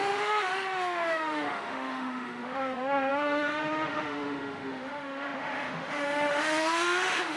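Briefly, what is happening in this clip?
Racing car engines revving hard, pitch climbing and falling back again and again as the cars accelerate and brake between the cones of a slalom course. More than one car is heard in turn.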